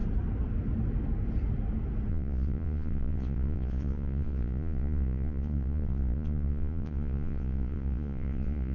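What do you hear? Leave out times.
Steady low rumble of an E7 series Shinkansen running at speed, heard inside the passenger cabin: wheel, track and air noise with a faint high whine over it.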